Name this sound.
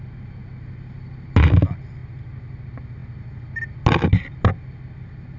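rig machinery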